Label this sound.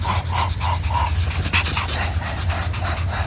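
dog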